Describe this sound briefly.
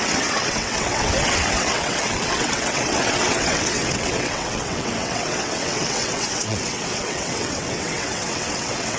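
Steady rain falling onto wet pavement, an even hiss of downpour and splashing.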